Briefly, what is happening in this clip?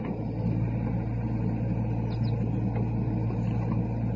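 John Deere compact excavator's diesel engine running steadily under hydraulic load as the bucket drags and levels loose dirt. A few sharp knocks.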